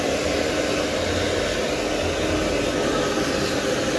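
Handheld hair dryer running steadily, blowing onto a dog's fur: an even rush of air with a faint motor hum underneath.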